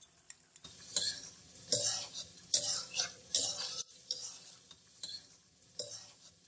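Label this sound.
spatula stirring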